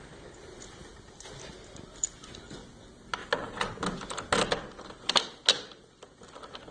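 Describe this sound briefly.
Keys jangling and working the lock and metal knob of a wooden door.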